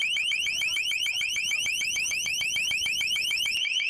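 Long Range Acoustic Device (LRAD) loudspeaker sounding its high-pitched deterrent tone: a loud, unbroken run of short rising chirps, about ten a second.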